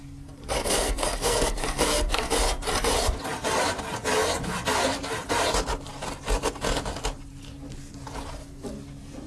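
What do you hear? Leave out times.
Zucchini being grated on a stainless-steel box grater.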